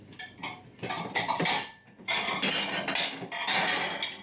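Crockery clattering: plates knocking and clinking together as one is lifted out of a stack in a cupboard, a run of clatters from about a second in until near the end.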